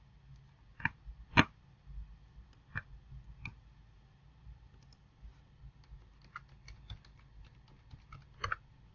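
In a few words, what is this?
computer mouse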